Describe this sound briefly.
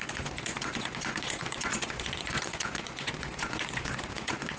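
Fast, continuous typing on a Glorious GMMK Pro aluminium mechanical keyboard with Everglide Aqua King linear switches: a dense, even stream of key clacks with no breaks.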